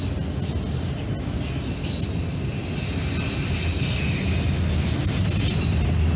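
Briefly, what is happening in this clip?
Autorack cars of a freight train rolling past: a steady rumble of steel wheels on rail, with high-pitched wheel squeals coming and going.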